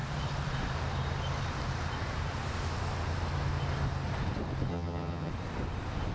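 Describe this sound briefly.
Steady freeway traffic with cars and trucks passing, mixed with a passing stack-container freight train, over a low engine drone.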